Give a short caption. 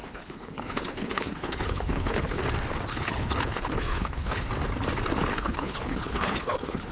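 Wind buffeting the microphone of a camera on a mountain bike moving fast down a dirt trail, over tyre noise and a steady run of short knocks and rattles from the bike.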